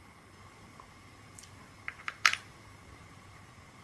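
Small plastic and metal parts of a 3.5 mm jack plug clicking lightly as they are handled and fitted together. There are a few separate ticks, then a sharper cluster of clicks about two and a half seconds in.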